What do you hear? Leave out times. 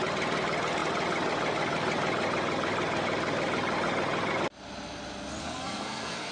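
Toy vehicle motors running.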